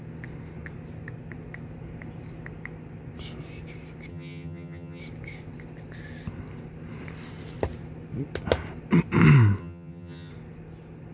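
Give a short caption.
Small metallic clicks and rattles of a picked-open lock and its picks being handled.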